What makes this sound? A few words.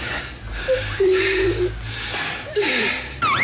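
siren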